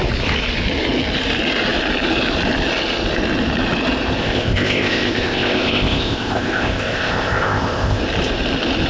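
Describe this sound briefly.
Steady wind rush and rumble over the microphone of a mountain bike being ridden at full speed down a dirt trail.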